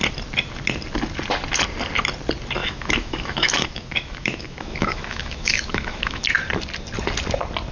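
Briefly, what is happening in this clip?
Close-up ASMR eating sounds.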